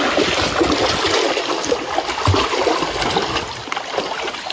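Two Cane Corso dogs wading through shallow, muddy creek water, splashing and sloshing unevenly around their legs, with a couple of louder splashes about a second and two and a half seconds in.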